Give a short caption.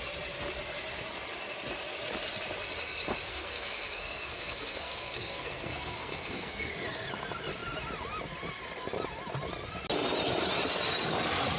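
Traxxas Summit RC monster truck driving through a creek: its electric motor and drivetrain whining, rising and falling in pitch with the throttle, over water churned and splashed by the tyres.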